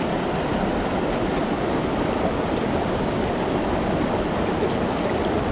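Shallow river rushing and churning over rocks, a steady, even rush of water close by.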